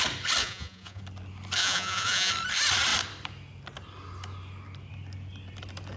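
Hand ratchet turning an Allen socket on a long extension, loosening a bolt on the timing chain tensioner of an Arctic Cat 300 ATV engine. There are a few sharp metal clicks near the start, then about a second and a half of rapid ratchet clicking, then light scattered ticks of tool on metal.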